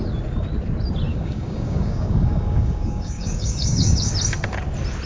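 Songbird chirping over a steady low wind rumble: a few scattered high chirps early, then a quick run of about ten repeated high notes around three and a half to four and a half seconds in, followed by a few faint clicks.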